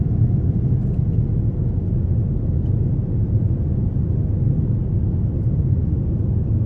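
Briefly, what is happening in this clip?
Steady, deep cabin noise of a Boeing 787-10 airliner in flight, heard from inside the economy cabin.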